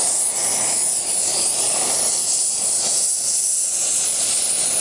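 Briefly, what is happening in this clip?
Gas torch flame burning with a steady hiss as it heats a steel flywheel ring gear so the ring expands enough to slip onto the flywheel.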